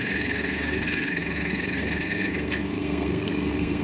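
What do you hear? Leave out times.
Hardinge turret lathe running at high speed, its turret turning tool cutting a brass pin down toward 3/16 inch. A steady machine hum runs throughout.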